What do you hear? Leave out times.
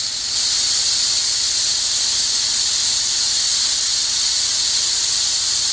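Small stainless-steel olive paste machine running, a steady high-pitched whine and hiss with a low hum underneath, while it separates the olive pits and skins from the paste.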